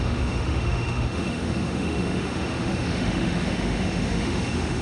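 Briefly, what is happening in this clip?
Steady whine and rumble of a parked jet airliner on the apron, with a constant high tone over a low noise.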